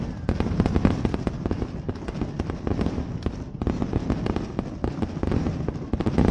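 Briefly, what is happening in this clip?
Fireworks display.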